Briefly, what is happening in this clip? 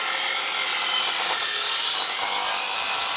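Building-site work sounds.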